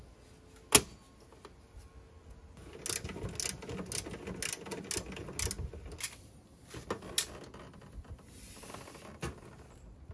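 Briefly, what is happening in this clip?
Hand tool working the set screws of 3-port insulated splice connectors on heavy feeder wires inside a metal electrical panel: scattered sharp metallic clicks and handling scrapes.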